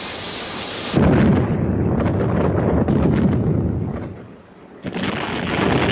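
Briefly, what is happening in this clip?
Explosive blasting in mountain rock.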